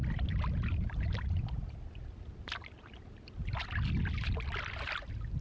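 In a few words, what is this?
water splashing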